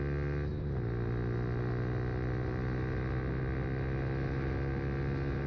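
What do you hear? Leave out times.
Suzuki Gixxer 150's 154 cc single-cylinder engine under full-throttle acceleration, heard from on the bike.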